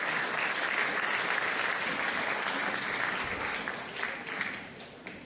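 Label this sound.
audience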